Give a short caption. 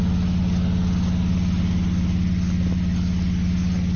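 Engine-driven inflator fan running steadily, blowing cold air into a hot-air balloon envelope during cold inflation.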